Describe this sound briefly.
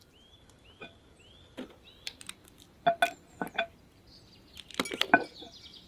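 Fresh broad bean (fava) pods snapped and split open by hand for shelling: irregular crisp cracks and rustling in short clusters.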